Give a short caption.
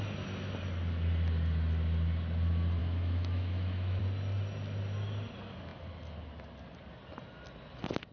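2007 Orion VII diesel-electric hybrid city bus pulling away.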